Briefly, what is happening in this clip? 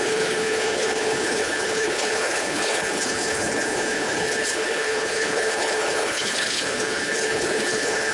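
A small motor-driven machine running steadily.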